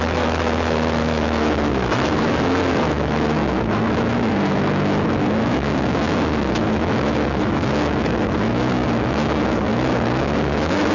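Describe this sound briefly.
Race car engine heard from inside its cockpit, with loud cabin and wind noise.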